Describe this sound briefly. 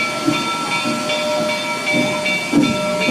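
Steam locomotive at close range: a steady hiss of escaping steam carrying several sustained high tones.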